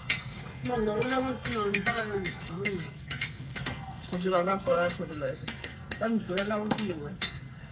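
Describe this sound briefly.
Spoon stirring and scraping in a cooking pot over a sizzle of frying food, with repeated sharp clinks of utensil against the pot.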